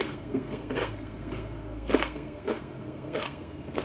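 Chewing a crisp baked tofu nugget coated in crushed corn flakes: a string of crunches, a little more than one a second.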